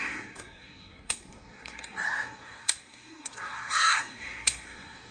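Crows cawing, three calls, mixed with three sharp clicks of pruning secateurs snipping the leaves off a mango branch.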